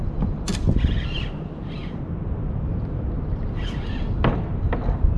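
Steady low rumble of wind and water lapping around a kayak, with a few short, high squawks about a half, one and a half and three and a half seconds in, and a sharp click just before the first.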